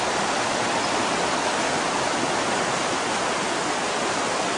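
Creek water rushing fast over rocks in a steady, even rush.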